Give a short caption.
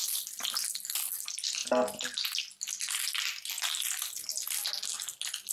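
Fried fish sizzling and crackling in hot oil in a wok as it is lifted out, with a metal ladle scraping and clinking against the pan.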